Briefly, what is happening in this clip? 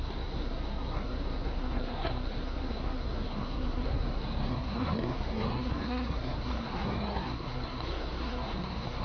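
Heavy diesel engines running steadily: a crawler excavator working its bucket through broken rock next to an idling tipper truck.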